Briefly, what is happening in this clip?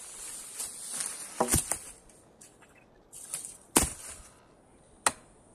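An axe chopping wood, hewing points on the ends of wooden stakes: about fifteen sharp, irregularly spaced strikes. Dry leaves rustle between the blows.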